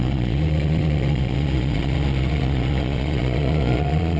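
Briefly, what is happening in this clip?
Onboard sound of a Suzuki GSX-R sportbike's inline-four engine running at low speed, its pitch climbing several times as the throttle is opened and the revs rise through the gears.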